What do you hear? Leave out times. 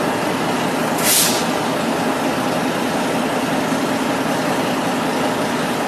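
Two diesel freight locomotives idling steadily.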